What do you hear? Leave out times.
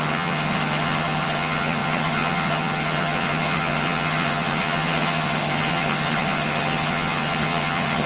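Metal lathe running steadily while an insert turning tool cuts down a bar held in the chuck, peeling off curled chips. A steady machine hum.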